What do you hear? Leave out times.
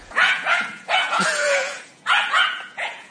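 A dog barking.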